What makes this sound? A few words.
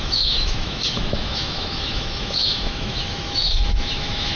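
bird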